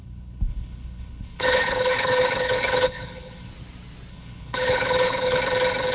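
A telephone ringing twice, each ring about a second and a half long, with a pause of about the same length between them.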